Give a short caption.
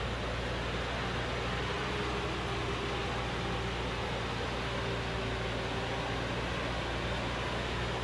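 Truck's diesel engine running steadily as the truck crawls up a dirt forest track, a constant drone with a slightly wavering pitch and no breaks.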